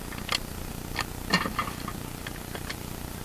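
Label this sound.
clicks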